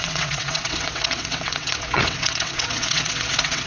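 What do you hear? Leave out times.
Puff pastry squares frying in a little oil in a pan: a steady crackling sizzle, with a few sharper clicks along the way.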